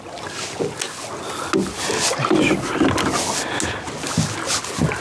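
Sharp, irregular clicks and knocks of fishing rods and tackle being handled on a small boat, a rod being worked in its gunwale rod holder, with a few duller thuds between them.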